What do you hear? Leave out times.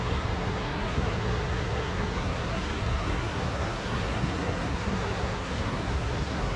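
Mountain creek's whitewater cascade rushing over boulders: a steady, even rush of water.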